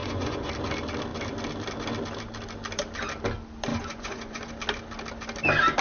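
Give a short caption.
Industrial lockstitch sewing machine running and stitching fabric, a fast even needle clatter over a steady motor hum.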